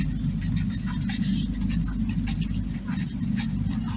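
A pen writing on paper by hand: a run of quick, faint scratching strokes as a few words are written out.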